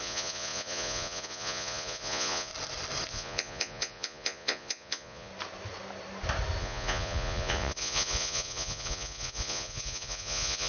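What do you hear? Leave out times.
Stick (electrode) welding arc crackling and hissing steadily while weld is laid into deep pits in a metal tube.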